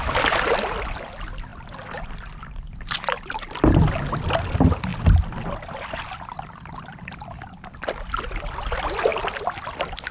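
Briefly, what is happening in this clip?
Kayak paddling on a slow river: paddle strokes splashing and dripping in stretches, with a few sharp knocks of the paddle against the hull. A steady high-pitched drone runs underneath.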